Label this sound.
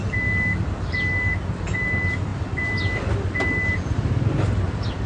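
reversing beeper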